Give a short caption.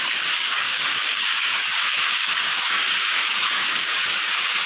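Steady hiss of running water in a tiled shower.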